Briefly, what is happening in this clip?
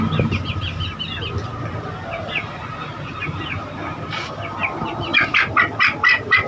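Young Aseel chicken calling.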